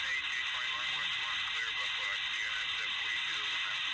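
Railroad scanner radio transmission: a loud, static-heavy burst with a faint, hard-to-make-out voice underneath, cutting off suddenly right at the end.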